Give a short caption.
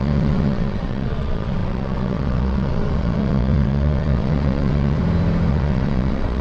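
Volvo A30C articulated dump truck's diesel engine running under way.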